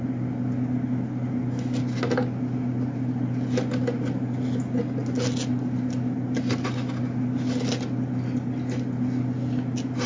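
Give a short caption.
Scattered light rustles and clicks of fingers pushing soaked snow peas into potting soil in a cut-open plastic jug, over a steady low hum.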